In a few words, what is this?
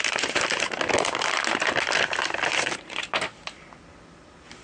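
plastic bag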